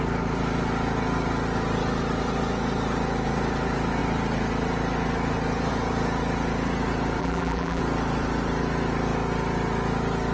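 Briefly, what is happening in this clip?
Craftsman T110 riding mower's engine running steadily at full throttle.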